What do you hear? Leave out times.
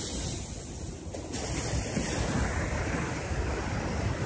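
Wind buffeting the microphone over the steady wash of surf breaking on a rocky shore, the low rumble rising and falling in gusts.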